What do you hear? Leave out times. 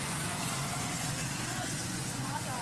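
Engine of an open-sided sightseeing bus running steadily as it drives along, a low even drone heard from the open passenger benches, with faint voices in the background.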